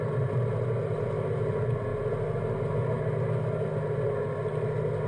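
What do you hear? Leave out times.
Seven Marine 557's supercharged GM 6.2-litre V8 outboard idling steadily, close up, with water washing past the hull.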